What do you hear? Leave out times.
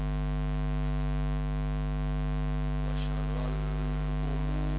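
Loud, steady electrical mains hum in the microphone and amplifier chain, unchanging throughout, with a man's voice faintly audible under it at times.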